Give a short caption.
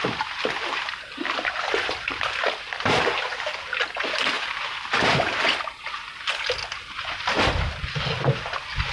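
Paddle strokes in river water from a small boat.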